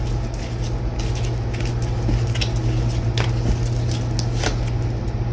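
Tarot cards being shuffled and handled, with scattered soft snaps and flicks of the cards, over a steady low hum.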